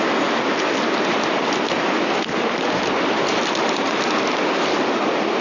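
Mountain stream rushing steadily, with a few sharp clicks and ticks on top, the loudest about two seconds in.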